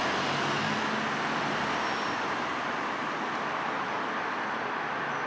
Queens University, Belfast, UK - Queen’s University Belfast
Recording of vehicles, pedestrian cross lights, pedestrians, and distant passer-by chatter.